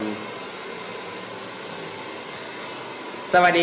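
Hair dryer blowing steadily: an even hiss with a faint steady whine.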